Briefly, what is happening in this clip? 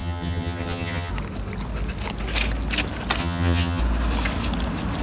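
Labrador retriever licking and chewing a slice of pizza: scattered wet mouth clicks and smacks, over a steady low hum.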